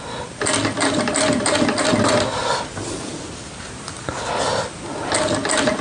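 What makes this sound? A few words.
sewing machine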